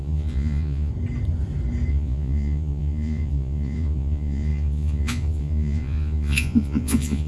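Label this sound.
room hum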